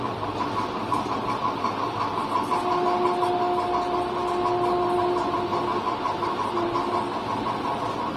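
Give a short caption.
A steady mechanical hum.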